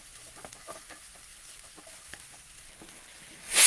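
Wooden spatula faintly scraping and ticking against a pan while stirring grated coconut and shallots dry-roasting without oil. Near the end a pressure cooker's weight valve starts letting out steam with a sudden loud hiss: the cooker has come up to pressure.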